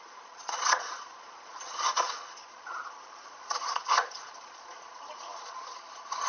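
Kitchen knife slicing through a raw onion on a cutting board: about five separate cuts a second or two apart, each a short crisp crunch, some in quick pairs.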